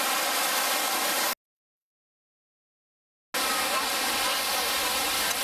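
Steady rushing of surf and wind on the microphone. About one and a half seconds in it drops to dead silence for two seconds, then the same rushing comes back.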